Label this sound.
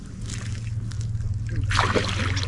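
fish splashing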